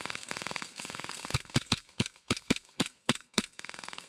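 WE Glock 17 Gen 5 gas blowback airsoft pistol firing about ten sharp shots in quick succession over two seconds, starting about a second in. Before and after the shots, a fast, steady rattle of rapid airsoft full-auto fire.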